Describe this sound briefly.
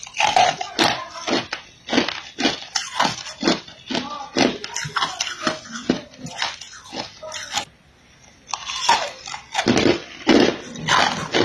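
A person biting and chewing a block of green-coloured ice, with a run of crackling crunches as the ice breaks between the teeth.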